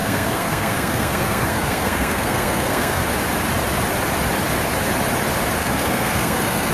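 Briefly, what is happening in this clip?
Steady rushing and splashing of a ring of vertical fountain jets falling back into the basin.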